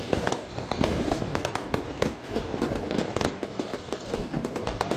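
Fireworks going off: a dense, irregular run of sharp cracks and pops, many each second.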